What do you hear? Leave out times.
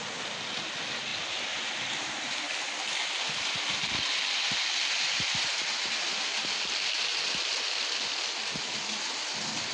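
Battery-powered Lego trains running on plastic track: a steady whirring rattle of small motors and plastic wheels over track joints that swells and fades several times as trains pass near.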